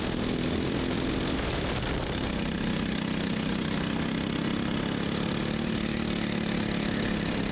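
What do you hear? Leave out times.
Racing go-kart engine at full race pace.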